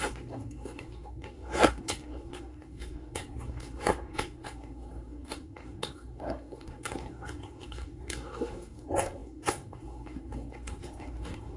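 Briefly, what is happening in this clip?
Close-up eating sounds of a person chewing fried fish and crab with rice.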